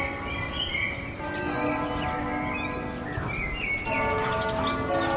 Campane e canti di uccelli nel centro di Parabiago
Parabiago Milan, Italy